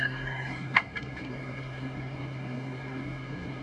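A woman's brief high-pitched gliding squeal, then a sharp click about a second in, over a steady low hum.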